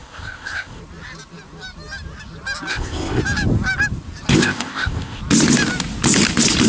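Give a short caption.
A flock of geese honking and calling continuously as it approaches.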